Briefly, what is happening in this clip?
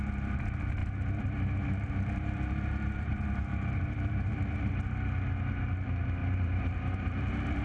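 Motorcycle engine running at road speed, its pitch rising and falling gently with the throttle through the bends, over heavy wind rumble on the onboard microphone.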